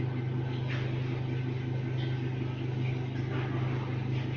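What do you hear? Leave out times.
A steady low mechanical hum that holds the same pitch and level throughout.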